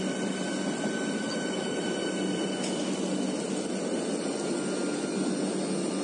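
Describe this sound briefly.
Train 18 electric trainset's onboard equipment running with a steady hum and whir while the train stands.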